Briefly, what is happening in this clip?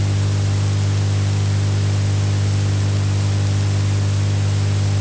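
Steady electrical hum with hiss and no other sound: the 8 mm footage was shot silent, so only the transfer's background noise is heard.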